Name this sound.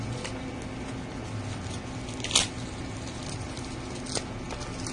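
plastic bag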